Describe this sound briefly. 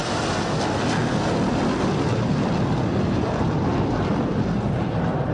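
Steady jet-engine noise from a formation of F-16 Fighting Falcon fighters flying past.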